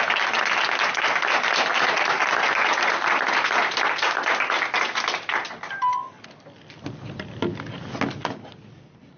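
A small audience clapping: dense applause that thins out and dies away about six seconds in, followed by a few scattered last claps.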